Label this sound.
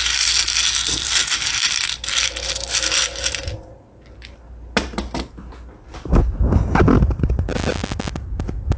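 popcorn kernels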